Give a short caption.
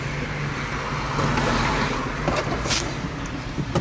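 Steady low hum of a car idling, heard from inside the cabin.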